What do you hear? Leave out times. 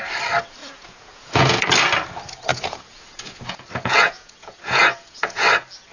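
Kitchen knife slicing a yellow bell pepper into strips on a wooden cutting board.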